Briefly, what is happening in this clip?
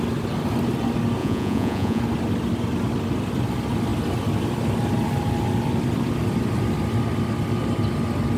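Steady low rumble, the kind wind makes on the microphone, with a steady machine hum running through it.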